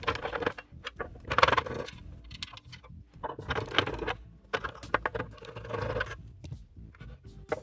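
Corner screws being backed out of the hot plate's metal case one after another, a short rattly burst for each of about four screws, with small metallic clicks and clinks of the parts being handled between them.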